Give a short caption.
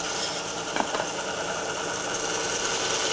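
Gem-polishing machine running, its tin-lead lap spinning.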